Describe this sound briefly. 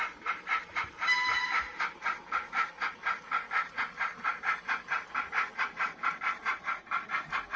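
Steam locomotive sound.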